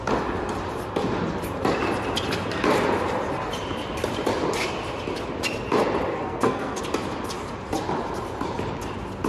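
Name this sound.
tennis ball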